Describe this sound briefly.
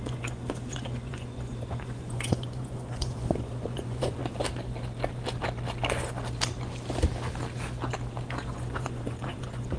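Mouth sounds of a person eating salmon nigiri: chewing with many scattered short, sharp clicks and smacks, over a steady low hum.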